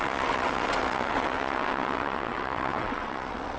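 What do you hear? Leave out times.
City road traffic, a steady wash of passing vehicles.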